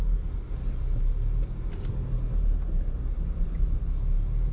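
2022 Jeep Grand Cherokee 4xe creeping up a rock obstacle in four-wheel low and rock crawl mode: a steady low rumble, with a couple of faint clicks about two seconds in.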